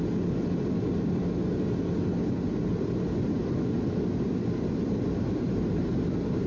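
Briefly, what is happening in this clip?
Boeing 717 cabin noise on approach: its rear-mounted Rolls-Royce BR715 turbofan, just outside the window, running steadily. The result is a constant deep rush with a steady low hum.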